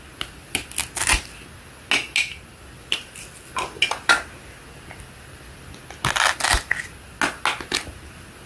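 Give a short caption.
Plastic toy food and a plastic toy knife being handled and cut: irregular sharp clicks, taps and short scrapes of hard plastic on plastic.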